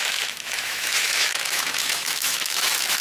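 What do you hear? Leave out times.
Baking paper crinkling and rustling as an iron is slid over it and hands smooth and handle it, pressing beeswax into the fabric underneath.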